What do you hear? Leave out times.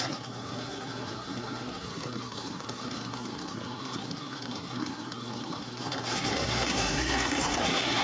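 Drill press motor running steadily.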